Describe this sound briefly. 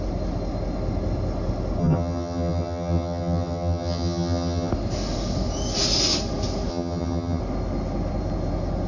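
Diesel-electric freight locomotive rolling slowly past, its engine giving a steady low rumble with a few sharp clicks.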